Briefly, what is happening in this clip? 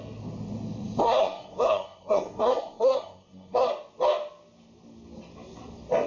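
A dog barking repeatedly in short, sharp barks.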